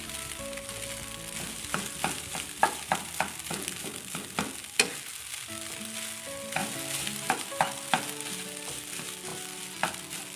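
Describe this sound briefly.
Cooked rice stir-frying in a wok: a steady sizzle, with the spatula scraping and tapping against the pan many times as the rice is tossed.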